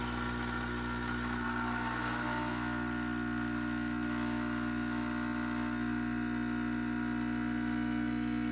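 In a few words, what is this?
espresso machine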